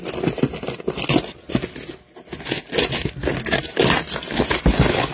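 A shrink-wrapped Extended Series trading-card blaster box being cut and torn open by hand: plastic wrap crinkling and cardboard tearing in irregular rustles and clicks.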